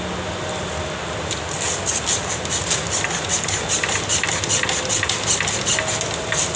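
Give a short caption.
Dry bamboo twigs, leaf sheaths and leaf litter crackling and snapping as hands pull and break them apart inside a bamboo clump.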